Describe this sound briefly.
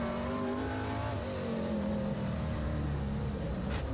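Late model race car's V8 engine running hard at speed, its note climbing in long glides and dropping back several times as the throttle is worked on and off. The sound is heard from a camera mounted by the right-front wheel.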